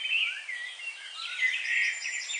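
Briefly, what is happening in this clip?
Wild birds chirping and singing, many short calls overlapping.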